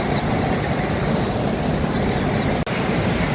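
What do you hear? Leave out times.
Steady city street traffic noise, a low rumble of passing vehicles.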